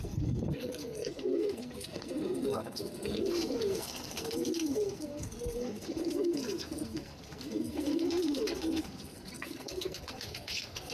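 Several domestic pigeons cooing over one another in repeated low warbling calls, with light clicks of beaks pecking grit off a tray.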